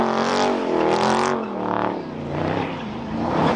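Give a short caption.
Car doing donuts: its engine revving up and down over and over as the rear tyres spin and screech on the asphalt.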